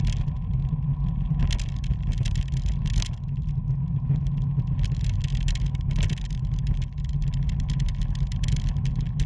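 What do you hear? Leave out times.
Wind and road noise on a bicycle-mounted camera riding at race speed in a pack: a steady low rumble with many small clicks and rattles.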